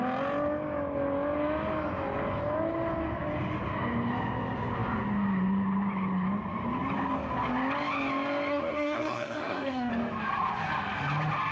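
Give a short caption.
Drift cars sliding sideways: the engine revs up and down again and again over continuous tyre squeal and skidding.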